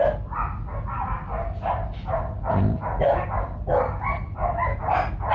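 Dogs barking in a steady run of short barks, roughly three a second.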